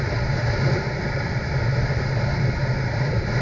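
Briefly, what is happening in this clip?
Motorcycle engine running steadily at cruising speed, with wind rushing over the microphone.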